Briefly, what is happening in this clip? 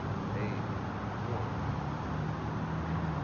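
Steady road traffic on a busy multi-lane street.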